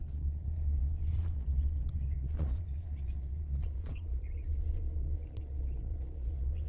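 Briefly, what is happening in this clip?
Low steady rumble of a Hyundai Creta heard from inside its cabin while it is in reverse gear.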